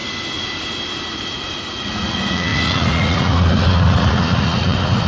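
MiG-23BN's turbojet engine running on the ground, with a steady high whine. About two seconds in, a deeper rumble builds under it and the sound grows louder, as the engine runs up.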